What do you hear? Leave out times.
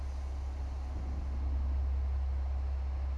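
JR Shikoku Class 1000 diesel railcar idling at a platform with a steady, loud low rumble.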